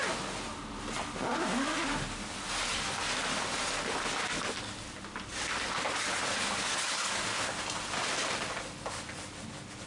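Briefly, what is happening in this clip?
Stiff Gore-Tex Pro Shell fabric of a Marmot Cerro Torre jacket rustling and swishing as it is put on.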